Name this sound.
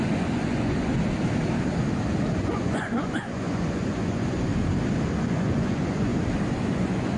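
stream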